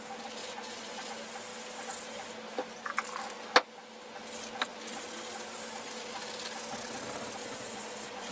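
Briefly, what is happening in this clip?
Abrasive scouring pad scrubbing the metal housing of a vintage Porter-Cable BB10 belt sander: a continuous rasping hiss that breaks off briefly between strokes, with a few sharp clicks. A steady low hum runs underneath.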